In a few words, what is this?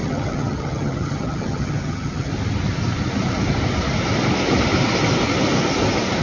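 ocean waves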